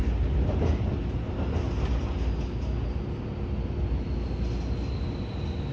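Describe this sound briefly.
Seibu 30000 series electric train running, heard from the driver's cab: a steady low rumble of wheels on rail.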